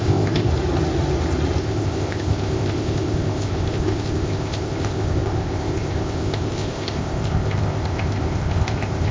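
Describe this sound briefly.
Coated fish pieces frying in hot oil in a pan, a steady sizzle with scattered small crackles and pops. A steady low hum runs underneath.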